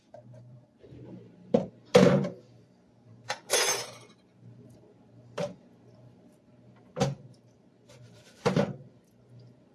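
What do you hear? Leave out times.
Irregular knocks and clatters of a plastic food container and a plastic cutting board being handled at a stainless steel kitchen sink as slices of raw deer heart are moved into the container, about fifteen separate knocks with two longer, hissier noises among them. A faint low hum runs underneath.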